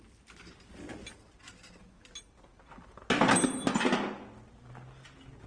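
Scattered clinks and knocks of steel flail chains being handled on a muck spreader's rotor shaft. About three seconds in comes one loud rough rustle lasting about a second.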